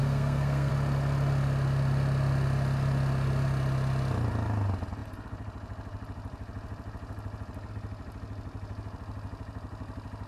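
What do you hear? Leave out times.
K-Lion Commander 200 ATV's engine running on the throttle.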